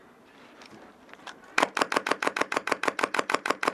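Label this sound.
airsoft gun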